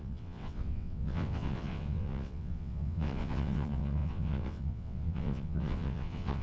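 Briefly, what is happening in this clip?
Mountain bike ridden fast down a rough downhill trail: heavy wind buffeting on the camera microphone, with frequent knocks and rattles of the bike over the ground.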